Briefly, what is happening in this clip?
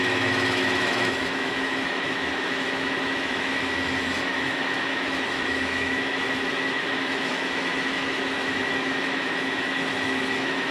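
Wood lathe running with a steady motor whine while a 10 mm carbide hollowing tool cuts inside the spinning chestnut vase.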